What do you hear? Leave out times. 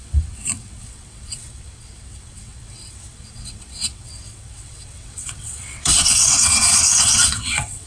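Light clicks and a soft knock from handling a KME guided knife sharpener.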